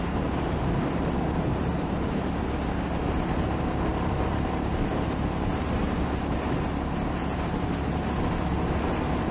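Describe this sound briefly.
Motorcycle engine running at a steady cruising speed, holding an even pitch, mixed with wind and road noise from riding at speed.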